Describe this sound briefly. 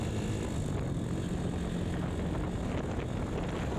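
Yamaha Mio scooter fitted with a Honda Megapro single-cylinder four-stroke engine, running steadily while riding along, with wind rushing over the microphone.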